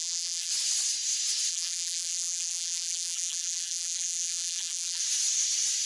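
Pressure cooker hissing steadily as steam escapes around its weighted vent valve, the sign that it has come up to pressure. The hiss starts suddenly just after the beginning.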